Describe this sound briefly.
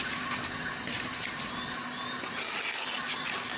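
Metal multi-tool being handled: a Victorinox Swisstool Spirit's tools and pliers opened and closed, giving sharp metal clicks and short scraping slides at irregular intervals, about fifteen in all. A faint steady hum lies underneath.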